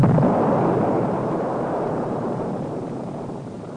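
Launch of a four-stage solid-fuel Blue Scout rocket: the motor's noise starts abruptly at full loudness at ignition and liftoff, then fades steadily as the rocket climbs away.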